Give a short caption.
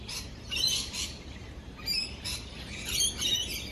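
Rainbow lorikeets chattering and screeching, several runs of high calls over a low background rumble.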